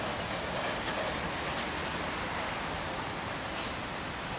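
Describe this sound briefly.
City street traffic and trams running on the tracks: a continuous rumble of passing vehicles.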